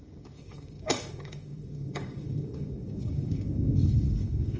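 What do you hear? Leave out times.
Heavy old carved oak church door being opened.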